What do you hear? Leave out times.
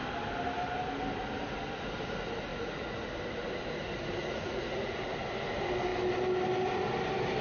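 Electric multiple-unit commuter train running out past a station platform, its motor whine rising slowly in pitch as it gathers speed over a steady rumble of wheels on rail.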